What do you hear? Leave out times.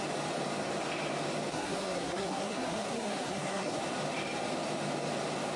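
Steady mechanical drone of a CNC router with a rotary automatic tool changer running, holding an even level throughout.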